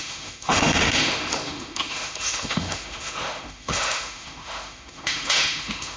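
French bulldog puppies scampering on a hard laminate floor: quick, light clicks and taps of paws and claws, the busiest cluster about half a second in.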